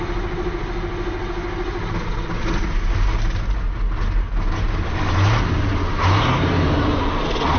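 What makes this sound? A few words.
truck engine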